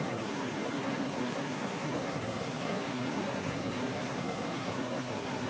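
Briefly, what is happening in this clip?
Steady running drone with several low hum tones and no change: a Honda EU2000 inverter generator running under load, with an electric fan as the load.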